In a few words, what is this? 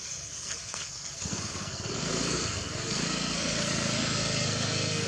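engine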